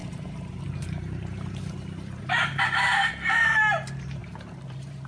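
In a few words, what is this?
rooster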